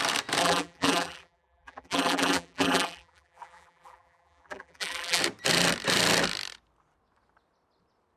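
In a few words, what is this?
cordless drill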